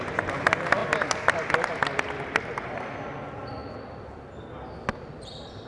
Camí de Borriol a la Costa, s/n, Castellón, Espanya - Partida de pilota del Torneig de Magdalena 2018 al trinquet de Castelló
Enregistrament binaural de la partida d'escala i corda del Trofeu Magdalena de pilota, celebrat al Trinquet Municipal de Castelló de la Plana. La parella formada per Soro III i Héctor van derrotar a Genovés II i Javi.